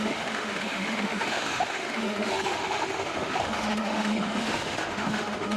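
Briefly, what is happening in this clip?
Concrete pump pouring wet concrete through its hose onto a rebar-reinforced roof slab: a steady rushing noise, with a steady machine hum that drops out and returns several times.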